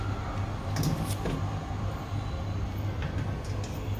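A steady low hum with a few light clicks and taps of metal parts being handled while a metal dish rack is put together, one near the start, a cluster about a second in and a few more around three seconds in.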